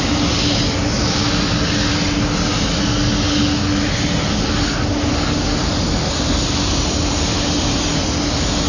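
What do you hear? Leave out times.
Compressed air hissing steadily from a paint spray gun while it sprays, over a constant rumble and low hum.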